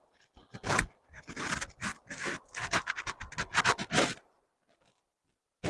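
A run of short, irregular scraping and rubbing sounds that stops about four and a half seconds in.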